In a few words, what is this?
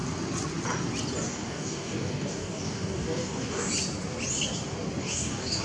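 outdoor ambience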